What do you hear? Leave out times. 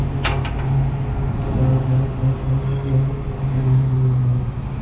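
A steady low mechanical hum runs throughout, with a few light metallic clicks as brake pads and caliper are handled at the wheel hub.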